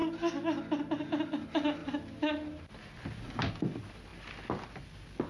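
A woman crying out in distress in short, quickly repeated sobbing cries for about three seconds. Then a few separate sharp knocks, like footsteps on a wooden floor.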